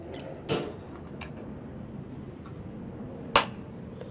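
Clicks and creaks from the glued plastic housing of a Hampton Bay solar LED spotlight as it is pried apart, then one sharp, loud snap about three-quarters of the way through as the glued joint pops free.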